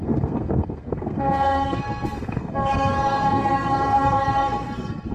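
Diesel locomotive horn sounding twice: a short blast about a second in, then a longer blast of about two seconds. It sounds over the rumble of the train's engine and wheels, which eases near the end.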